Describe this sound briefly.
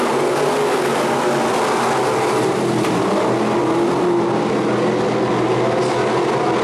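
A pack of dirt-track sport modified race cars running laps at racing speed, their engines overlapping into one loud, continuous sound. The pitch rises and falls slightly as the cars work through the turns.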